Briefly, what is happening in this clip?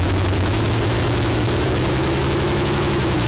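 Porsche 4.0-litre big-bore air-cooled flat-six with individual throttle bodies, running loud and steady on an engine stand during fuel and ignition tuning.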